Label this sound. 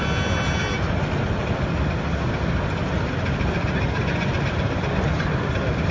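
model locomotive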